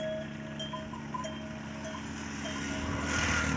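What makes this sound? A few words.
cowbell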